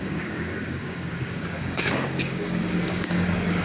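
An engine running steadily at a low hum, with a couple of light knocks about two seconds in and again a little after three.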